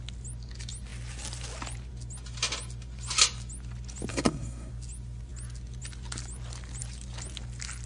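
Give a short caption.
A steady low electrical hum with scattered small, sharp clicks and ticks as connectors, a thin probe and a hand tool are worked into a damaged android's head.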